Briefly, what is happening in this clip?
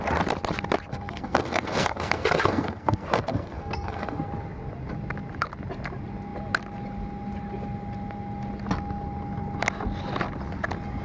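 Steady airliner cabin noise from the ventilation running.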